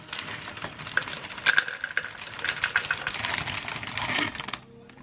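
Plastic food bags crinkling and rustling as they are handled and shaken, with pieces of fruit clattering into a plastic blender cup. The crackling stops suddenly near the end.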